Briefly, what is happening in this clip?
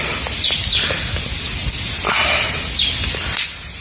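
Wood campfire burning and crackling.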